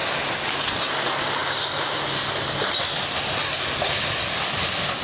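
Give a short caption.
Hydraulic excavator demolishing a building: a steady, loud rush of machine and debris noise with faint scattered knocks as the arm works the wreckage.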